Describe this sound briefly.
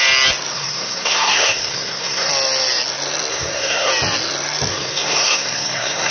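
Handheld electric angle grinder with an abrasive disc grinding down a mule's hoof wall.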